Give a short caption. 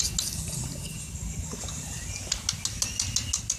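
Cat crunching dry kibble.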